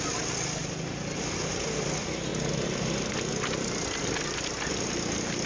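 Small pull-start gas engine in a Power Wheels ride-on car running under throttle as it drives over rough grass. Sharp clattering knocks from the plastic body and frame come several times around the middle, as it bounces over bumps.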